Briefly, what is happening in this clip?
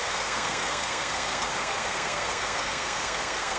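Steady rain falling on a wet asphalt street and pavement: an even hiss of drops with no single sound standing out.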